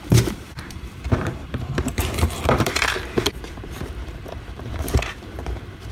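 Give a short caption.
A clear plastic blister pack on a printed cardboard card being handled and pried open.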